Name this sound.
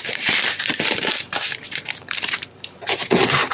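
plastic packaging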